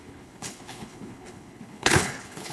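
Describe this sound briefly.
Cardboard shipping box being opened by hand.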